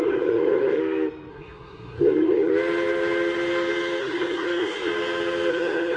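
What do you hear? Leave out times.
Steam whistle of 1920 Baldwin 0-6-0 locomotive No. 3 sounding a chord of several notes in a series of blasts.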